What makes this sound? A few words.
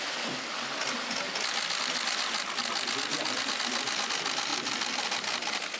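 camera shutter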